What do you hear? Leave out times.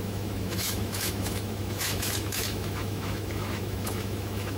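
A silicone pastry brush dabbing and scraping cream glaze over baked buns on a parchment-lined tray: a few short, soft scratches in small clusters, over a low steady hum.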